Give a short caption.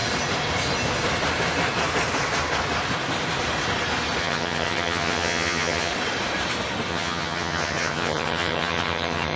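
N scale model freight cars rolling past on the track, their wheels making a steady, fine clatter over the rails.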